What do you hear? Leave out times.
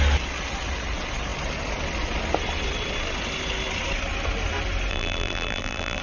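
Vehicles on a snowbound road, with a low rumble and voices in the background.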